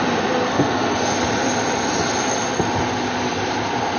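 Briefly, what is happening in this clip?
Steady roar of a passenger train running at speed, heard from on board, with a few sharp knocks as the wheels pass over rail joints.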